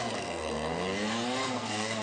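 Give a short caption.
Famel Zundapp motorcycle's small two-stroke engine revving up and down as it is held in wheelies. The pitch rises and falls in long sweeps.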